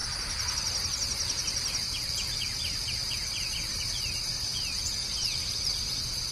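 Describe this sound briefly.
Nature ambience of insects trilling in a steady high chorus, with stretches of rapid even pulsing like crickets and short high chirps now and then.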